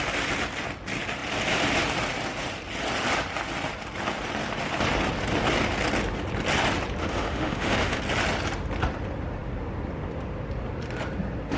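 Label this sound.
plastic bag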